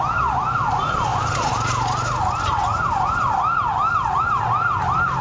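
Emergency vehicle siren in a fast yelp, its pitch sweeping up and down about three times a second, over a low rumble.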